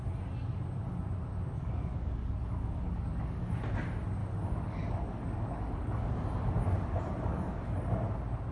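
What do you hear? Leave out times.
Steady running noise inside an MTR East Rail Line R-Train carriage, the rumble of the train's wheels on the track with motor hum.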